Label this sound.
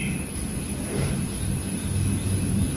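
room tone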